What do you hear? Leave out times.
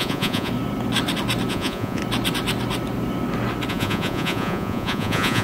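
Blue scratching tool scraping the coating off a scratch-off lottery ticket: quick runs of short, faint scratching strokes.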